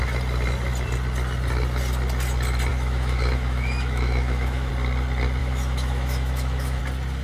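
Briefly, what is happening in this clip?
Diesel engines of a small crawler bulldozer and dump trucks running steadily at a low pitch.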